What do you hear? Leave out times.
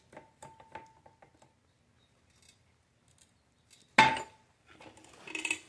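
Metal clicks and clanks of big pliers working a steel tie rod clamp on a truck tie rod as the clamp is squeezed closed.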